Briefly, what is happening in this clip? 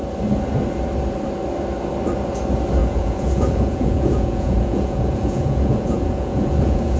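Renfe Cercanías commuter train heard from inside the carriage while running: a steady low rumble of wheels on track under a constant hum, with scattered faint clicks.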